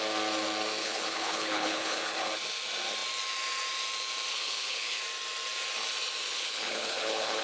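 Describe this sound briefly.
Power tool running steadily while carving foam board.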